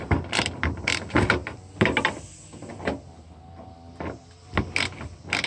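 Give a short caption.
Hand ratchet wrench with a 10 mm socket clicking in quick runs of back-strokes as a bolt is loosened.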